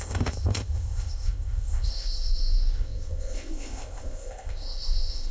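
A newborn puppy gives a short rising squeak at the start, the tail of its whimpering. After it comes a steady low hum, with high chirping twice, about a second each.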